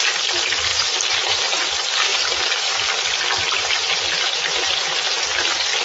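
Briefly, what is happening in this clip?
Marinated chicken wings deep-frying in hot oil in an iron kadai: a dense sizzling crackle of many small pops.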